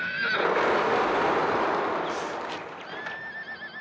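Horses whinnying: a high, wavering neigh at the start and another from about three seconds in that falls away at its end, with a loud rushing noise between them.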